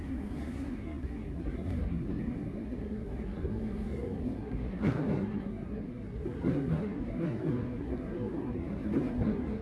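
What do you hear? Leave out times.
A Korail 311000-series electric subway train pulling into the platform behind glass platform screen doors, heard as a steady low rumble.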